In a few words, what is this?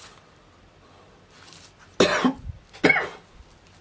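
cough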